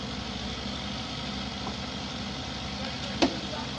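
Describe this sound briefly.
Wheeled excavator's diesel engine running steadily, with a few sharp knocks or cracks.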